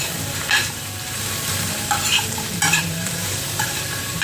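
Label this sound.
stirring pan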